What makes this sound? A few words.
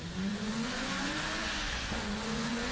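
car engine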